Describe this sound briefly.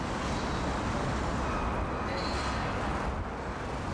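Steady outdoor background noise: a low rumble with a broad hiss, with a few faint clicks.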